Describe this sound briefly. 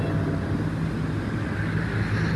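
Road traffic: several cars passing close by, each one a swell of tyre and engine noise, over the steady low hum of engines including city buses.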